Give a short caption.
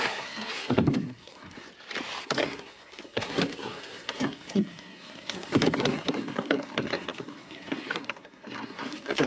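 Irregular clattering, knocking and scraping as a collapsible crab pot is handled and emptied, with mud crabs' hard shells and claws knocking against a plastic tub.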